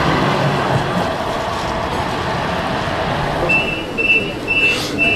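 Croydon tram running with a steady rumble of rolling noise. About two-thirds of the way in, a row of about four short, high two-note beeps sounds over it.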